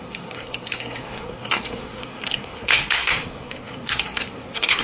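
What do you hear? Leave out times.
Sixshot Transformers toy being transformed by hand: its plastic parts clicking and snapping as they are moved and locked into place. The clicks are sharp and irregular, some single, some in quick clusters.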